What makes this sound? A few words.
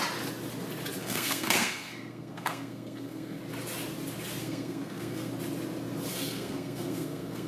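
martial artists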